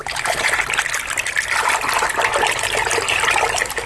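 Hand scrubbing a small plastic toy under soapy water in a plastic bucket: continuous sloshing and splashing with many small watery splats.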